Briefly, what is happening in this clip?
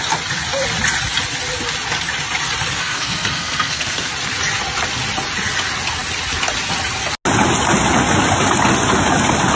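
Heavy hail and rain pelting down: a dense, steady hiss made of many small impacts.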